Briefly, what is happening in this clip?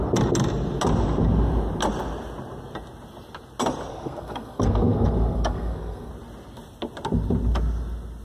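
Metal push bar and latch hardware of a wooden double door being pushed and rattled, giving repeated clunks, knocks and thumps in about four bouts with quieter lulls between; the door stays shut.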